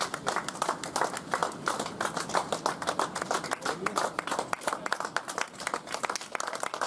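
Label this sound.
clapping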